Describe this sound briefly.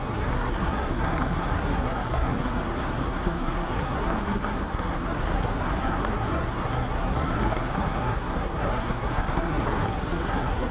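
Steady drone of a Pegasus flex-wing microlight trike's engine and pusher propeller in level cruising flight, mixed with wind rushing over the wing-mounted microphone.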